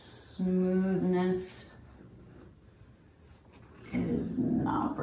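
A woman's voice without clear words: a short steady hummed note about half a second in, then quiet whispering from about three and a half seconds in.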